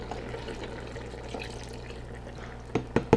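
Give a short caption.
Bone broth poured from a carton into a pressure cooker's pot of simmering gumbo.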